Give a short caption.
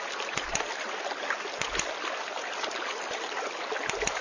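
Steady running water, like a flowing stream, with about fourteen sharp clicks at irregular intervals.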